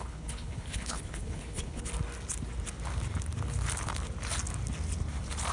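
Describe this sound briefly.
Footsteps on dry, dead grass: irregular soft crunches and crackles of steps through brittle turf, over a low steady rumble.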